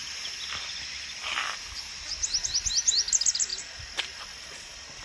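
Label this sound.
bird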